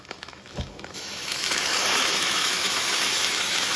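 Scrambled egg crackling in hot oil in a wok, a single thump a little under a second in, then boiling water poured into the hot wok: a loud steady rush of pouring water over the sizzling egg and oil.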